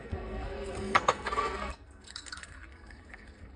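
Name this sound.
water filling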